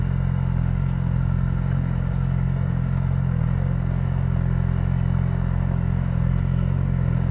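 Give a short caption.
Suzuki GSX-R 600's inline-four engine running as the motorcycle rolls along.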